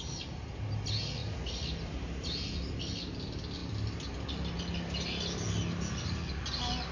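A bird chirping over and over, short high chirps about two a second, above a steady low hum.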